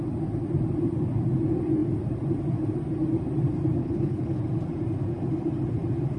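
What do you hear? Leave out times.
Steady cabin rumble inside a Boeing 737-800 airliner: engine and airflow noise.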